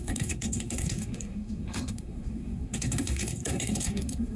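Typing on an OA folding Bluetooth keyboard: quick runs of key clicks, with a pause of about a second partway through before the typing picks up again. The keys are noisier than the keyboard was said to be.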